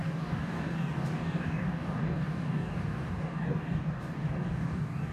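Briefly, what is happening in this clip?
Steady low vehicle rumble.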